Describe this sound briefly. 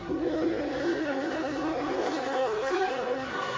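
Freight locomotive horn sounding a chord of several tones: a long blast, a short toot and another long blast as the train approaches.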